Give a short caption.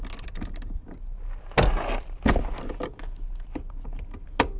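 Ratchet wrench and socket tightening a car seatbelt anchor bolt.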